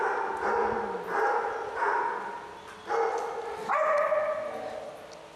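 A dog barking over and over, roughly a bark every second, with the loudest barks about three and four seconds in.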